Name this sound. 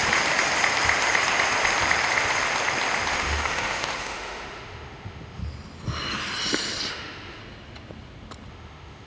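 applause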